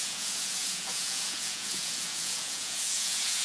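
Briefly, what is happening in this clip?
Thick beef steaks sizzling on a hot flat-top griddle.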